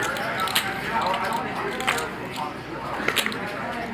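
Low background murmur of voices around a poker table, broken by a few short sharp clicks of clay poker chips being handled.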